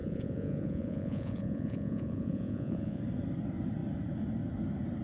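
A loud, steady low rumble with no breaks, with a few faint clicks about one and a half seconds in.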